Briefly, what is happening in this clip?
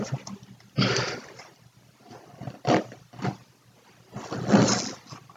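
A zipper on a BAPE shark full-zip hoodie is drawn up in several short runs, closing the hood over the face.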